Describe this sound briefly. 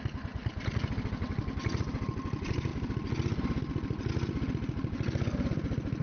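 Big-block Briggs & Stratton engine, mounted lengthwise in a mini bike frame, running at idle with a rapid, even firing beat.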